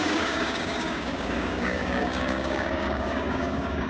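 A pack of racing motorcycles running at speed on a racetrack, their engines a steady, dense din.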